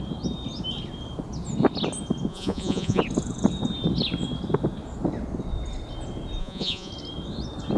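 Woodland songbirds calling: short, thin, high whistled notes, some held level and some sliding, repeated every second or two, over scattered soft crackles that sound like dry leaf litter.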